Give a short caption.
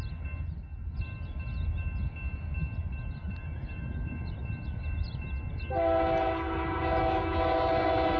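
Union Pacific GE C44ACM locomotive 7087, leading a freight train, rumbles heavily as it approaches.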